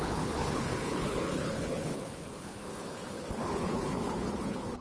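Hot air balloon propane burner firing, its valve held open by hand: a long, steady blast that cuts off suddenly near the end.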